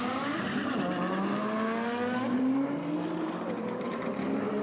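Cars launching down a drag strip. The engine note climbs steadily and falls back at each upshift, about twice, over loud road noise.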